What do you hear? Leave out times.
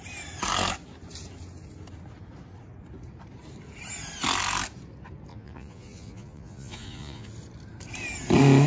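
Cordless drill driving screws into OSB plywood roof sheathing.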